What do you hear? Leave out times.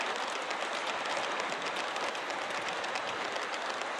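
G-scale model train cars rolling past close by, their wheels giving a steady rattle of fast clicks on the track.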